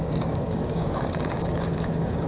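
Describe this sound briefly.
Plastic zip-top bag crinkling and rustling in the hands, with light scrapes and taps against a plastic tray, over a steady low hum.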